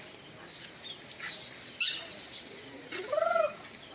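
A single sharp click about one and a half seconds in, then one short animal call that rises and falls in pitch about three seconds in.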